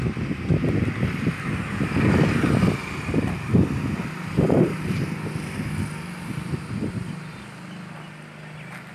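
Wind buffeting the microphone in uneven gusts, easing off over the last couple of seconds, with a steady low hum underneath in the second half.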